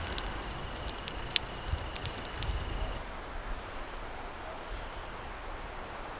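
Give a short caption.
Woodland outdoor ambience.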